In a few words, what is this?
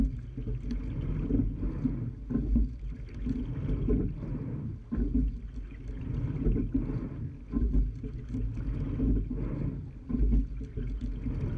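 rowing shell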